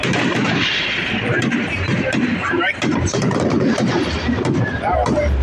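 Aerial fireworks bursting: many sharp bangs in quick, irregular succession. Through a phone's microphone they come out as hard cracks like gunshots.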